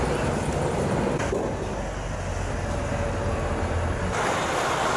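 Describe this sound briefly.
City street traffic: trucks, a bus and cars running and passing, a steady low engine rumble that swells and fades as heavier vehicles go by.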